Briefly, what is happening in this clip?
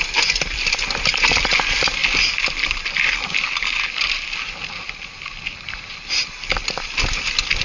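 Trek Superfly mountain bike riding down a rough, rocky dirt trail: tyres crunching over loose grit and rock, with the bike clattering and rattling and frequent sharp knocks as it hits bumps.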